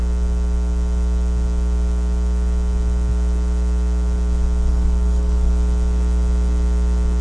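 Steady electrical mains hum: a low, unchanging buzz with a stack of fainter overtones above it, carried on the audio feed.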